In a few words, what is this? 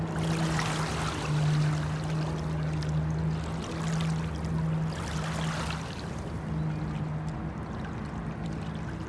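water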